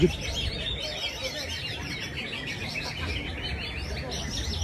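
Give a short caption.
Cucak ijo (greater green leafbird) singing a fast, unbroken run of high chirps and trilled phrases.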